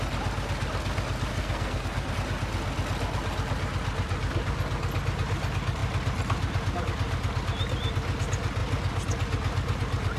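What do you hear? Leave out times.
Tube well's pump engine running steadily with a rapid, even low thudding beat, over water gushing from the outlet pipe into a brick tank.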